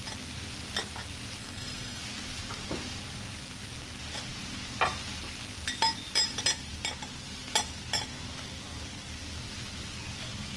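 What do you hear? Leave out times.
Beef and bean sprouts sizzling on a hot steel teppanyaki griddle, a steady hiss.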